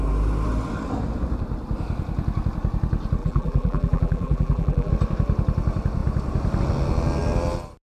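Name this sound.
moped engine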